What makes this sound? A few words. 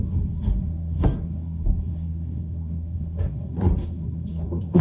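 cupboard door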